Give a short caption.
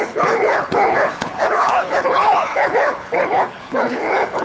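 German shepherd barking and yelping excitedly during bite-work agitation, after a few faint whines.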